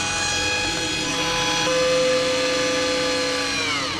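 Point-and-shoot film camera powering up on fresh batteries: a loud electric whine from inside the camera that rises in pitch as it starts, holds steady for about four seconds, then falls away as it stops, a sign the camera works.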